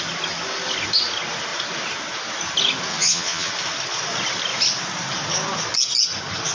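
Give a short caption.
Lovebirds chirping, with short high chirps scattered through, over a steady low background hum.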